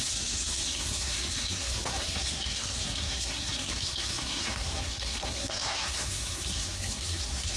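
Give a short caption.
Sliced smoked sausage sizzling steadily in bacon fat in a pan as it renders out its own fat.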